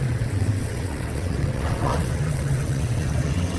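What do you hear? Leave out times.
Pickup truck engines running steadily under load, a low even drone, as one truck tows a stuck Ram 1500 pickup up out of the mud on a tow strap.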